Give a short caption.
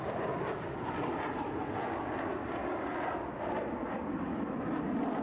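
Military jet engine noise from a fighter flying past overhead, an even rushing roar.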